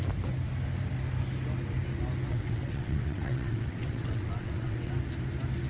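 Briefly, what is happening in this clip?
Boeing 787 cabin noise on the ground: a steady low hum of the jet engines and cabin air.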